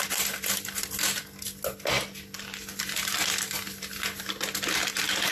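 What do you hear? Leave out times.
Foil-lined powdered-milk sachet crinkling as it is squeezed and shaken to empty the milk powder into a bowl.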